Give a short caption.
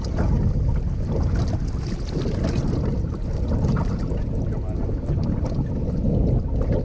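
Wind buffeting the microphone on an open boat: a steady low rumble.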